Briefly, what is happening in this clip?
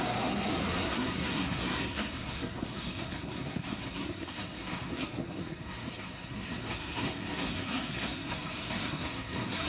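Loaded coal hopper cars rolling past, their steel wheels rumbling and clicking over the rails and crossing.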